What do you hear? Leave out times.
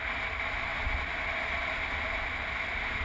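Riding noise on a road bike: wind rushing over a handlebar-mounted GoPro and tyres running on a concrete path, a steady rush with a low rumble, with a few sharp knocks along the way.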